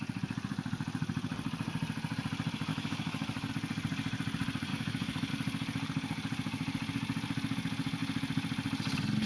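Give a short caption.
Honda Gorilla Z50J's four-stroke single-cylinder engine, a CD90 unit bored up to 105cc, idling steadily.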